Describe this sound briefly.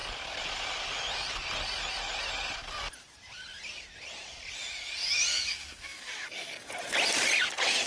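Battery-powered Losi RC truggy racing across a lawn: its electric motor whines, rising and falling in pitch with the throttle, over the hiss of its tyres on grass.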